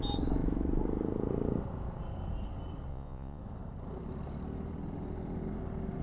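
Hero Xpulse 200 4V single-cylinder motorcycle engine running at low road speed with a low wind rumble. The engine note is strong for about two seconds, then drops as the bike slows.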